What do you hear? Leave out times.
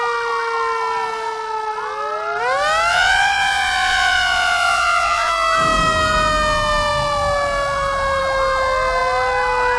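Fire engine siren sounding.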